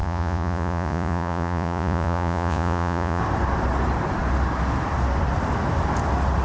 wien-donaustadt, motorway underpass
ambience nature vs. the new S2 motorway
Vienna, Austria, 2 July 2011